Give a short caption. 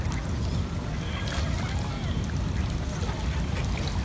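Steady low wind rumble on the microphone, with a few faint calls from ducks and Canada geese over it.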